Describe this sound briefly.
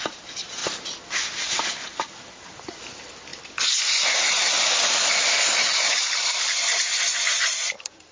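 Aerosol mass airflow sensor cleaner hissing out of the can in three sprays.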